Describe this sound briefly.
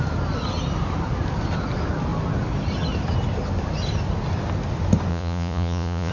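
Birds chirping now and then over a steady low rumble.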